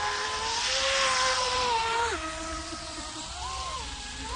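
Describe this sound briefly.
Two battery-electric RC speedboats running fast on the water: high-pitched motor whines at two different pitches that drop and climb back several times as the throttle is eased and opened, over a hiss of spray.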